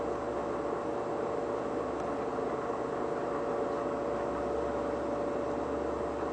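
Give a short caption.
Air conditioner and electric fan running together: a steady hum with one constant tone over an even whoosh.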